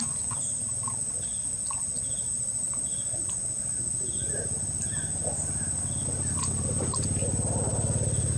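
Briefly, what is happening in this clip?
Insects droning steadily.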